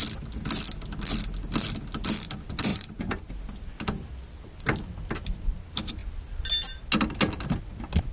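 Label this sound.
ratchet wrench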